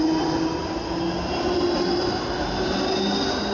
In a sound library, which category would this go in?
Sound effects > Vehicles